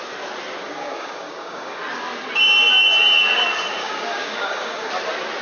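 Crowd chatter in a sports hall. About two and a half seconds in comes a loud, shrill signal tone lasting about a second, the kind that marks a stop in a wrestling bout.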